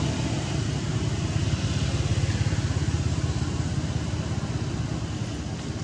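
An engine running steadily with a low, rapid pulsing throb, a little louder a couple of seconds in and easing slightly toward the end.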